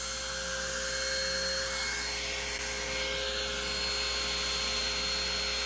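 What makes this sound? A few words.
CNC router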